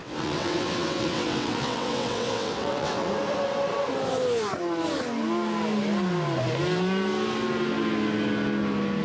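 Several racing motorcycle engines revving out of sight, their pitch climbing and dropping through gear changes and braking, one note swooping down and back up about two-thirds of the way through. A sharp click just after the start.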